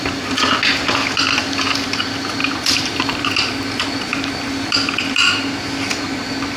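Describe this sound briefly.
Hands handling the parts inside an opened projector, making scattered small clicks and knocks of plastic and metal.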